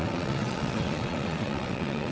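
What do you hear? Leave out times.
Claas Jaguar 970 forage harvester's MAN V8 engine running under load while chopping sorghum, together with the tractor hauling the forage trailer alongside. A steady, heavy machine din that grows gradually quieter as the machines move away.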